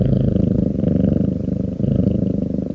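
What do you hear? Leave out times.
Persian cat purring close to the microphone.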